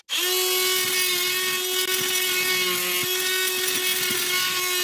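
Corded or cordless power tool starting up about a third of a second in and running steadily at full speed with a constant whine, cutting an access hole through wooden floorboards.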